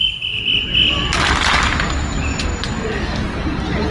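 A single steady high-pitched tone, held for about a second, then a short loud burst of hiss, over low outdoor crowd and street rumble.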